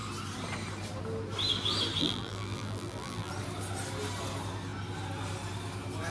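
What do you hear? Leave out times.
Radio-controlled rock crawler with four-wheel steering working slowly over logs and rocks.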